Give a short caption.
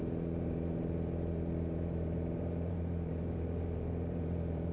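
Piper Warrior II's four-cylinder Lycoming engine and propeller running steadily at climb power, heard from inside the cockpit, with an even, unchanging drone.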